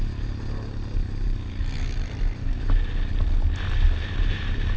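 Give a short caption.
Yamaha Raptor 250 quad's single-cylinder four-stroke engine running hard around a dirt track.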